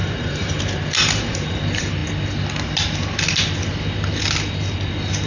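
A metal scraper cutting and flaking a soaked white chalky block by hand: a handful of sharp, crisp snaps and scrapes as pieces break off, the loudest about a second in, over a steady low hum.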